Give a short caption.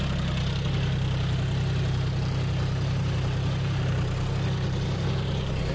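John Deere 5050D tractor's three-cylinder diesel engine running steadily under load at about 1300 rpm while pulling a plough through the soil.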